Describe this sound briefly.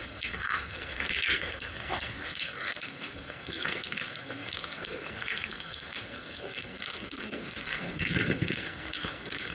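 People biting and chewing fried pakoras (battered vegetable fritters): a steady run of short, sharp mouth clicks and crunches.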